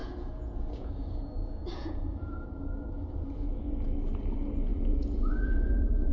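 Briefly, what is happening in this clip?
Horror film soundtrack.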